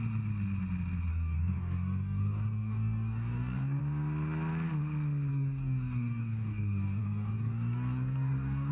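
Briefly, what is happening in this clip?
A 190cc pit bike's single-cylinder four-stroke engine, heard from a camera mounted on the bike, revs repeatedly climbing hard and falling back as it accelerates out of corners and slows for the next, with quick breaks in pitch at the gear changes. Wind noise rushes over the microphone throughout.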